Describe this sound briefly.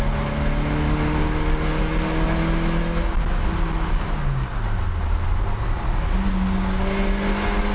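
Citroën Saxo VTS rally car's four-cylinder engine heard from inside the cabin, pulled hard through the gears.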